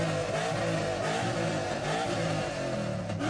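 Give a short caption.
Pickup truck engine revved over and over in quick blips.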